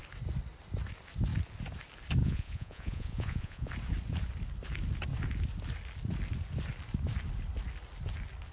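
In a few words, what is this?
footsteps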